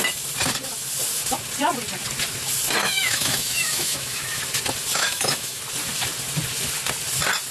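Kitchen tap water running steadily onto dishes in a sink, with repeated clinks of ceramic cups and plates as they are rinsed by hand.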